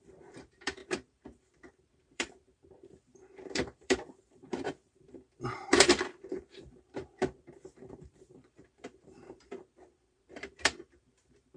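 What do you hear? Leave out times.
Handling noise from a CD changer's plastic faceplate and sheet-metal chassis being fitted and turned over on a bench: irregular clicks, knocks and light rattles, with a few louder knocks scattered through.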